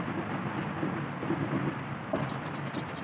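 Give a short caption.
Hand brayer rolling out tacky teal relief-printing ink on an inking slab, giving a sticky crackling hiss in back-and-forth strokes, as the roller is charged to ink a woodcut plate.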